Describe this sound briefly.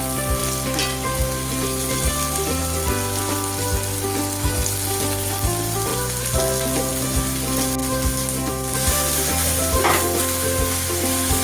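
Chopped tomatoes frying in hot oil in a nonstick pan, sizzling loudly from the moment they go in, while a wooden spatula stirs them.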